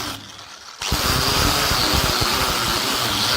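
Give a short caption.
Angle grinder with a sanding disc running against a wooden sword grip, sanding it down.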